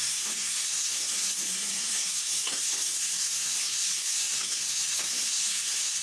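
Tofu and beef kikil sizzling steadily in hot oil in a nonstick frying pan as a wooden spatula stirs them, with a few short scrapes and taps of the spatula against the pan.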